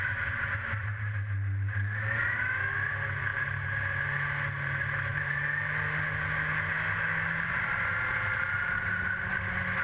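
Dirt-track race car engine running loud, heard from inside the cockpit. Its note drops about a second in, climbs again at about two seconds as the throttle comes back on, and then holds fairly steady.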